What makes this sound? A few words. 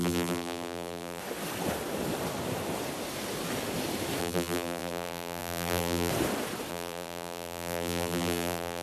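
waves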